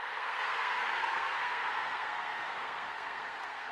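A steady rushing noise swells over the first second and then slowly eases off.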